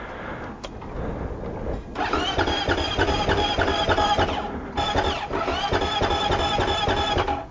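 Electric starter cranking a supermoto's engine in two tries of about two and a half seconds each, a whine with a fast even pulse, the engine not catching because the kill switch is still on, which floods the engine.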